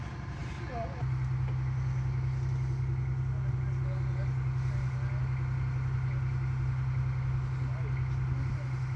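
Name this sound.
diesel locomotive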